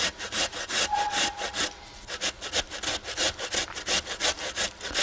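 A peeled raw potato grated fast on a stainless steel box grater: quick, even scraping strokes, about four or five a second.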